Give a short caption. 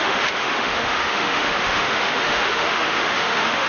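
Shallow water running steadily over rocks and pebbles close by, an even rushing that holds without a break.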